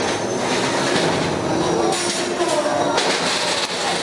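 A combat robot's spinning weapon whines at a steady high pitch after spinning up, with a lower hum beneath it. The whine stops about three seconds in.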